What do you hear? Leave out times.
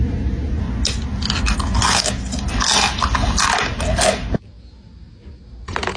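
Crisp crunching and chewing as fried whole baby crabs are bitten into. The crunching comes in two runs.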